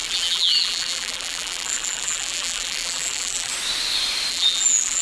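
Small birds chirping over faint outdoor background noise: scattered short, high calls, with one clear curling chirp about half a second in and a few more near the end.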